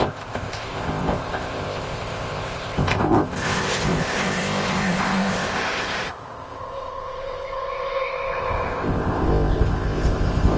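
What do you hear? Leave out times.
Open-top jeep driving along a street.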